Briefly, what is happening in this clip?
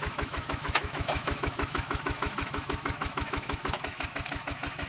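Single-cylinder diesel engine of a two-wheel walking tractor running steadily with a rapid, even thudding beat as it hauls its cage wheels and plough through flooded paddy mud.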